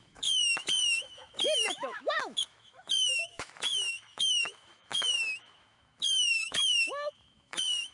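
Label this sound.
firework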